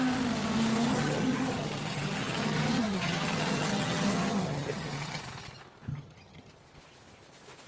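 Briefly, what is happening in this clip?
Small engine running, its pitch repeatedly dipping and rising as the load changes.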